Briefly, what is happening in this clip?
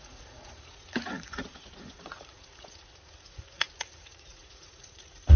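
Sujuk slices and eggs frying faintly in a pan on a portable gas stove, with eggs being cracked into the pan as a few sharp clicks.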